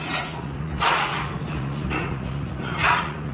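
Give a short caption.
Short scraping and rustling handling noises as rubber repair material is worked into a tyre sidewall cut, heard over a steady low hum.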